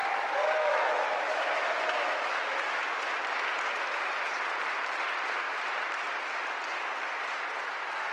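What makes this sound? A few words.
applause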